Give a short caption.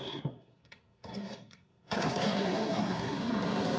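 Electric drill boring a mounting hole for an auxiliary fuel tank, its motor whining in three long runs with short pauses and brief blips between them; the first run speeds up gradually.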